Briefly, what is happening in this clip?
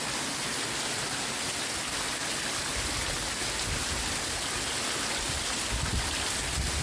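Heavy hurricane rain pouring down steadily, an even hiss of rain on grass, puddles and the porch.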